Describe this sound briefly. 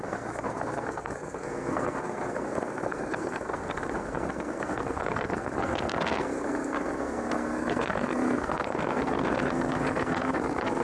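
Cruiser motorcycle engine running at road speed under a constant rush of wind across the microphone, its note holding steady with small shifts in pitch.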